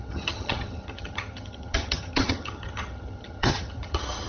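Typing and clicking on a computer keyboard: irregular sharp key clicks, the loudest a little past three seconds in, over a low steady hum.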